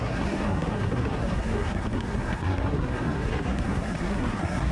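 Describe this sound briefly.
Go-kart engine running hard, heard onboard, its pitch rising and falling as the kart accelerates down the straights and slows for the corners, under a steady rush of noise.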